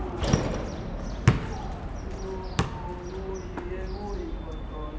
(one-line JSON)
{"title": "Perugia, Italia - people playing basket", "date": "2014-05-21 17:59:00", "description": "people playing basket, birds, traffic\n[XY: smk-h8k -> fr2le]", "latitude": "43.11", "longitude": "12.39", "altitude": "450", "timezone": "Europe/Rome"}